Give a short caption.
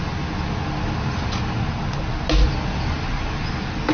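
Birds chirping over a faint outdoor background.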